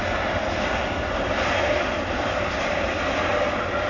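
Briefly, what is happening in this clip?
Airbus A321neo's two turbofan engines running on the runway as the jet rolls.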